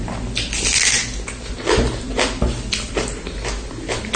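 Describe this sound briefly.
Eating rice by hand: fingers squishing and mixing rice with vegetable curry on a plate, and chewing, as faint wet clicks scattered throughout.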